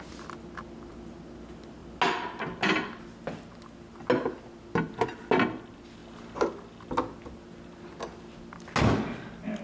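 A microwave oven being loaded: a run of sharp knocks and clinks as a dish is handled and set inside, then the door shut with a loud thud about eight and a half seconds in. A short keypad beep sounds at the very end.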